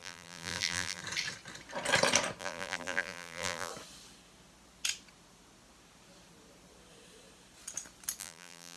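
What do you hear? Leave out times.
Plastic parts of a G1 Optimus Prime reissue toy being handled on a wooden table, clicking, tapping and rattling in irregular bursts with short rustles between.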